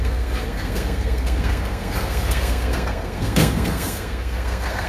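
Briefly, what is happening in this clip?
Concrete mixer truck's diesel engine running with a steady, pulsing low rumble while wet concrete is raked and scraped.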